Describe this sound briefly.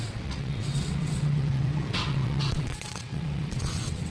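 Stick (arc) welding on a steel stair frame: a continuous crackling hiss from the arc over a low hum, with a few sharp clicks.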